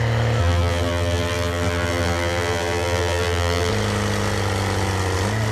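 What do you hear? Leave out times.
JCB Fastrac tractor's diesel engine running hard under load while pulling a weight-transfer sled.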